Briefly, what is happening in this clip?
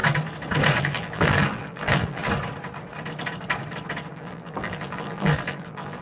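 Train rolling along the track: a dense, irregular string of metallic clacks and rattles from the wheels and running gear over a faint low hum.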